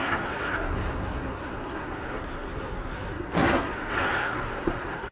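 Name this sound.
car crash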